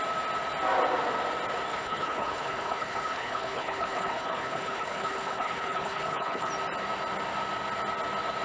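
Diesel locomotives of a freight train running as the train creeps slowly forward: a steady rumble with several held tones, and a brief louder burst about half a second in.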